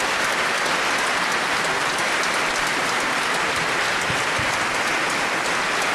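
Audience applauding: a steady, even clatter of many hands clapping.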